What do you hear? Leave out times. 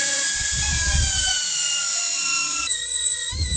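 A few knocks as the wooden jig is handled.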